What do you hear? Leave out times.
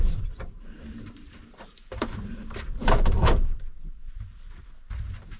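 A person climbing into a small camper trailer: a string of knocks and thumps from the door and footsteps on the floor.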